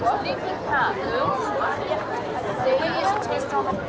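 Chatter of several people talking at once, their voices overlapping with no clear words.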